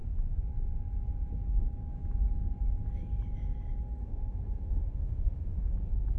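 Road noise inside a moving car: a steady low rumble of engine and tyres, cut off suddenly near the end.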